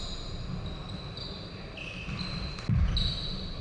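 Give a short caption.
Basketball game on a hardwood court in a large gym: sneakers squeaking on the floor again and again, and the ball thumping.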